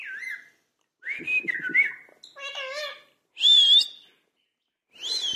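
Indian ringneck parakeet giving a run of about five short whistled calls with wavering, gliding pitch, separated by brief pauses; the loudest and highest comes about three and a half seconds in.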